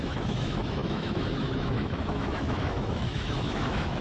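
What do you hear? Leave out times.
Motorcycle riding at speed.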